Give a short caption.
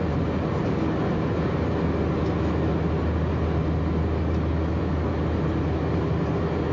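Steady cabin drone of an Airbus A319 in flight, its IAE V2522-A5 turbofan running with a low rumble and several steady tones, heard against the cabin window beside the engine.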